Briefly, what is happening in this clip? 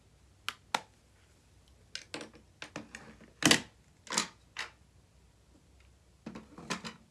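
Makeup items being rummaged through and handled: scattered clicks and knocks as they are picked up and set down, ending in a short rustle and a couple of sharper clicks.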